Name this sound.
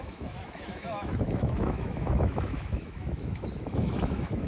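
wind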